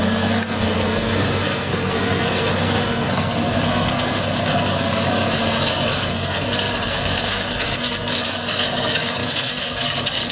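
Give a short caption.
John Deere 8345R tractor's six-cylinder diesel running steadily under load while pulling a disc cultivator through stubble, mixed with the noise of the implement working the soil.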